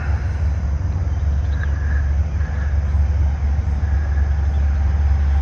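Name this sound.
car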